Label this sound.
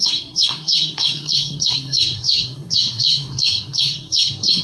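bird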